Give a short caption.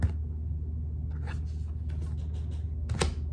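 Tarot cards being handled and set down on a desk.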